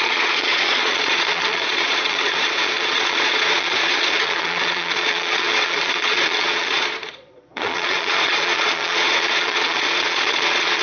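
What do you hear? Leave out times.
Personal bullet-style blender running, its cup pressed down onto the motor base to blend milk, chocolate ice cream and chocolate syrup into a shake. A couple of clicks as the cup seats.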